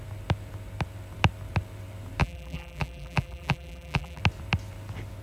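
A stylus tapping and clicking on a tablet screen while handwriting words: a string of light, sharp clicks at uneven intervals, about two a second, over a faint steady electrical hum.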